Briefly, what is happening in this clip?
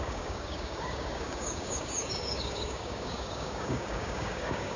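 Steady rushing noise of a swollen, fast-flowing flooded river.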